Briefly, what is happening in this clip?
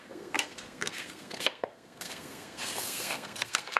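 Infusible ink transfer sheet being handled on a plastic cutting mat: rustling, rubbing and sliding, with many small taps and clicks.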